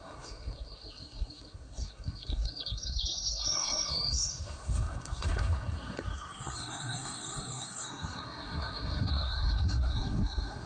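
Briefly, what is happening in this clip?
Songbirds singing: repeated high trilled phrases and chirps, one after another.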